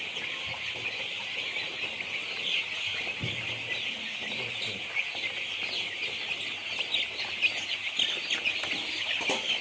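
A large flock of ten-day-old broiler parent-stock chicks peeping all at once: a dense, steady chorus of many overlapping high cheeps.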